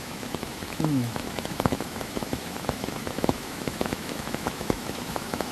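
Heavy rain with many close raindrops ticking sharply, over the steady rush of a swollen river running high after the storm. About a second in, a short low sound that falls in pitch, like a brief voice.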